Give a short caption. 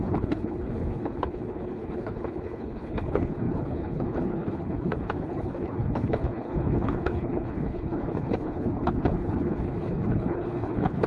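DIY electric railcart rolling on old, rusty rail track.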